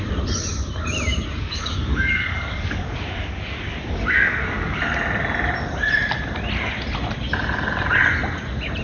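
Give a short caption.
Birds calling in forest: many short chirps and calls overlap.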